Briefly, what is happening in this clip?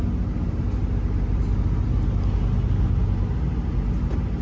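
Tractor unit's diesel engine running steadily at low speed, heard from inside the cab as the truck creeps along.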